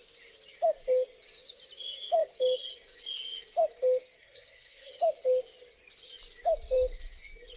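Common cuckoo calling its two-note 'cu-coo', the second note lower than the first, five times about a second and a half apart. Behind it runs a steady high chirping, and a low rumble comes in near the end.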